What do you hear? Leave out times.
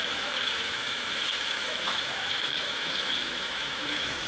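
Meat, onions and green pepper frying in a metal pot, a steady sizzle.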